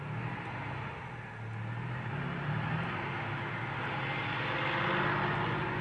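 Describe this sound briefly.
Gunfire in a street battle.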